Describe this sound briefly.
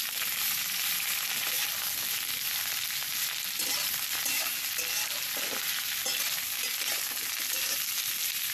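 Mixed vegetables sizzling as they fry in hot mustard oil in a karai, with a spatula scraping and clicking irregularly against the pan as they are stirred.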